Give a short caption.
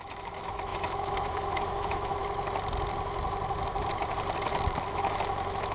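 BMW GS adventure motorcycle engine running steadily while riding a gravel track, with a constant hiss of wind and road noise.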